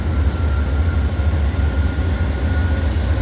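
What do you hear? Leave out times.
Amtrak passenger train with two GE Genesis diesel locomotives pulling past at low speed: a heavy, steady diesel rumble.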